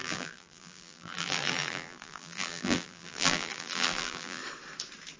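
Plastic sheeting rustling and crinkling in several short bursts, with light clicks of tools and parts being handled.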